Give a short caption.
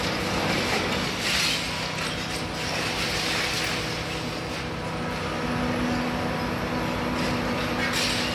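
Hitachi Zaxis 350 high-reach demolition excavator running steadily, its diesel engine and hydraulics humming.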